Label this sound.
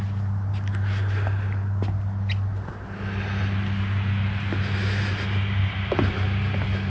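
footsteps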